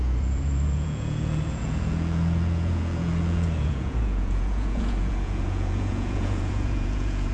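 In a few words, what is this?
vehicle engine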